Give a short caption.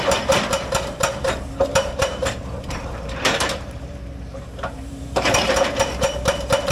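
Hydraulic excavator digging into a rocky cut slope.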